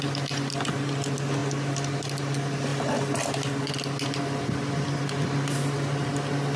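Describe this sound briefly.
Scattered light clicks and taps of small metal and plastic toy-car parts being handled, over a steady low hum.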